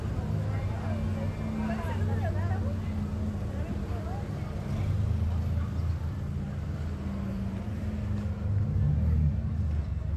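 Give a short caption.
Busy street ambience: a steady low rumble of traffic with faint background voices.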